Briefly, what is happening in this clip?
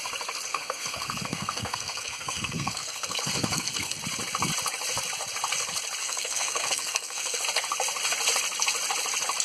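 Water pouring and splashing off a small turning waterwheel, a steady rushing hiss.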